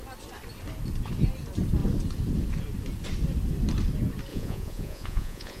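Wind buffeting an outdoor microphone: an irregular low rumble that swells from about half a second in and eases near the end, with a few faint clicks above it.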